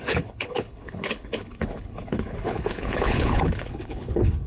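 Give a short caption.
Plastic packaging crinkling and rustling in irregular spurts as a plastic-wrapped blanket package is handled, with a few small knocks.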